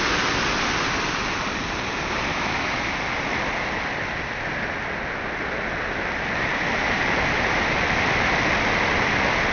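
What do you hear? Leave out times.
Air rushing over the microphone of a keychain camera riding on a ParkZone Radian Pro RC glider in flight.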